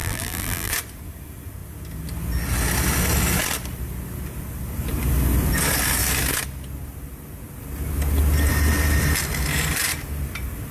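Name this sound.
power driver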